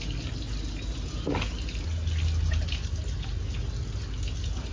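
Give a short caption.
Water splashing and dripping as raw whole chickens are handled and washed by hand in a plastic basin of water.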